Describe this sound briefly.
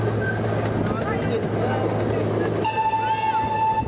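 Ride-on miniature park train running along its track with a steady low hum.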